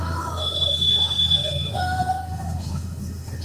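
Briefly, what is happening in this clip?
Whiteboard marker writing on a whiteboard, with thin, faint high squeaks, over a steady low hum.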